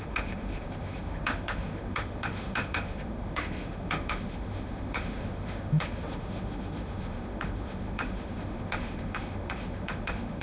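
Chalk writing on a chalkboard: short, irregular taps and scrapes of the chalk stick as words are written stroke by stroke.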